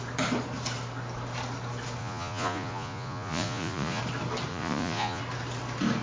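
Scattered clicks and light knocks of machine parts and packaging being handled during unpacking, the sharpest knock near the end, over a steady low hum.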